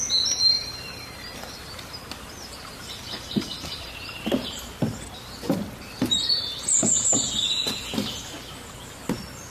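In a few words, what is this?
bird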